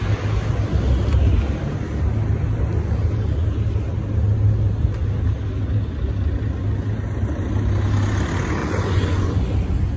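Xiaomi Mi 1S electric scooter rolling over brick paving at speed: a steady low rumble of the wheels and wind on the microphone, with a swell of hiss about eight and a half seconds in.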